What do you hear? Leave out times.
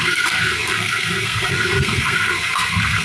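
Steel spoon stirring chopped onion with turmeric and salt in a steel bowl, giving a few light clinks, over a steady rushing noise like running water.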